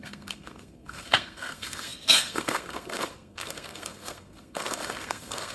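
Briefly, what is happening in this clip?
Baking paper rustling and crinkling as it is rolled tightly around a sponge roll cake and pressed down by hand.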